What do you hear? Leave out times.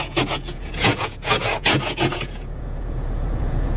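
Ice scraper scraping frost off a car windscreen in quick back-and-forth strokes, heard from inside the car, with short pauses between runs. A low steady hum runs underneath.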